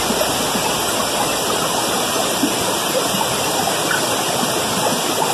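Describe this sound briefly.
Steady rushing of a small waterfall and its stream over rocks.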